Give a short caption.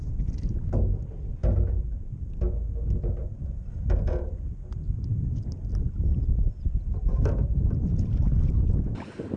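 Wind buffeting the microphone over choppy water, with small waves lapping and knocking irregularly against the hull of a small boat.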